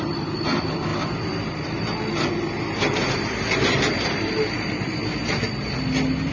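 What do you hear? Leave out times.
Diesel engines of dump trucks and a crawler bulldozer running on an earthworks site.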